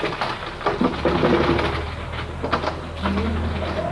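Whiteboard eraser wiping writing off a whiteboard: faint, uneven rubbing strokes. A low steady hum comes in about a second in.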